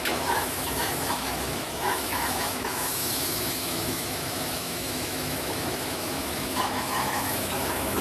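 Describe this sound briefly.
Oil sizzling in a small wok as seeds fry, with a metal spoon stirring and scraping the pan.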